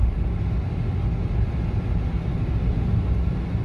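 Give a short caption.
Car interior noise while driving through a road tunnel: a steady, low drone of engine and tyres on the road surface, heard inside the cabin.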